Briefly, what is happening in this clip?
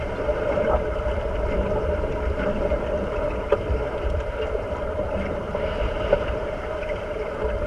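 Underwater ambience in a swimming pool, heard through a submerged camera: a steady muffled hum and rumble of water, with a few sharp clicks and knocks scattered through it.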